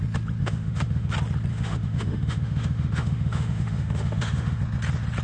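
Ice chisel (пешня) striking and chipping at the edge of an ice-fishing hole, an uneven series of sharp chops about two to three a second, over a steady low rumble.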